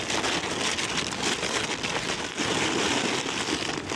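A lightweight fabric stuff sack rustling and crinkling as hands pack gear into it, a dense crackle with no pauses.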